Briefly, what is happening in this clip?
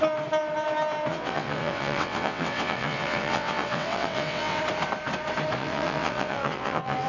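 Bangladesh Railway intercity passenger coaches running past close by, wheels clattering over the rail joints in a dense, steady rush. A pitched tone wavers and steps up and down in pitch over the clatter.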